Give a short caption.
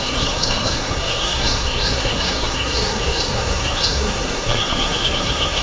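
Small birds chirping in short repeated calls.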